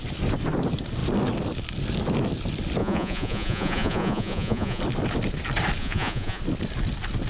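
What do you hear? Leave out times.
Mountain bike descending a rough dirt and gravel trail at speed: a constant rush of wind on the microphone over the rumble of the tyres and frequent rattles, clicks and knocks from the bike over the bumps.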